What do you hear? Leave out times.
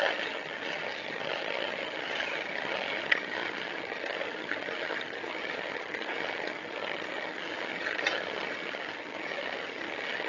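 Bicycle being ridden: a steady running noise of tyres and drivetrain, with a few sharp clicks.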